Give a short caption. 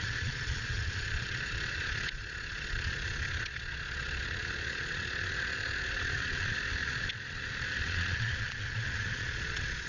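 Sealed Predator 212cc single-cylinder go-kart engine running at high revs on full throttle, heard from on board.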